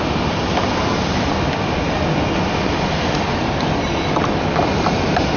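Handling noise of a plastic-wrapped headrest monitor being fitted onto its bracket, with a few light plastic clicks near the end, over a steady low rumble.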